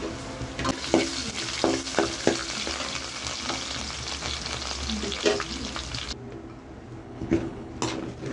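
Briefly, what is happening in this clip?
Vegetables sizzling in hot oil in a metal wok while a metal ladle stirs and scrapes against the pan with sharp clinks.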